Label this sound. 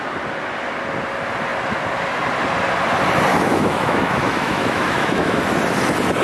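traffic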